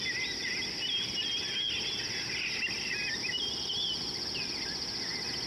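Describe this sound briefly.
Steady high-pitched insect chorus drones without a break.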